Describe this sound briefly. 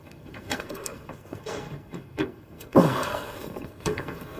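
Scattered light clicks and taps of metal brake lines and fittings being handled and bent by hand at the proportioning valve.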